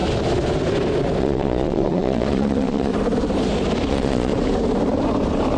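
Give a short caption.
Helicopter hovering close overhead: a steady, loud rotor and engine roar, with rotor downwash buffeting the microphone.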